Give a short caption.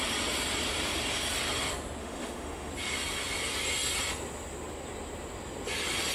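Great Southern passenger train crossing a curved viaduct.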